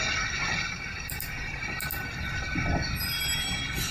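Two quick double-clicks of a computer mouse, less than a second apart, over a faint steady background hum.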